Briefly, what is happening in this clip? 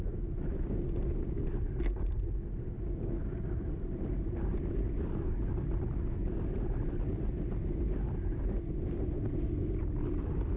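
Wind noise on the microphone of a moving camera: a steady, loud rush, with a few faint clicks now and then.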